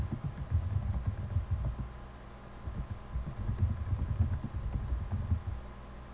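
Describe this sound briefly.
Keyboard typing heard mostly as dull low thumps through the desk, coming in three runs, over a steady electrical hum.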